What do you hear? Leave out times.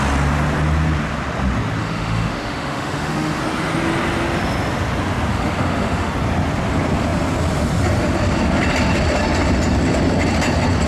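Stadler Citylink tram-train rolling past on street tram track.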